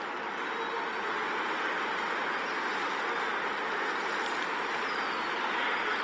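Steady rushing roar of city traffic, even and unbroken.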